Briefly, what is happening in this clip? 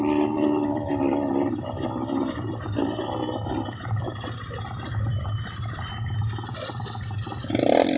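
Dirt bike engines: a low, steady idle throughout.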